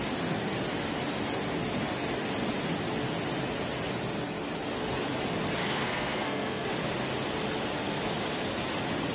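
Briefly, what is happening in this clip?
Machinery of a French fries production line running: a steady, loud, even rushing noise with a faint hum underneath.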